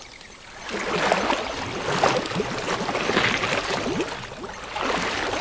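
Water gurgling and slurping at an elephant's trunk tip as it sucks up the clean surface layer of a stagnant pool. It starts about half a second in and comes in two swells.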